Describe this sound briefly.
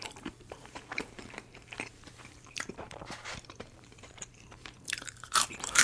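Close-miked chewing and crunching of curly fries, irregular crisp bites with wet mouth sounds.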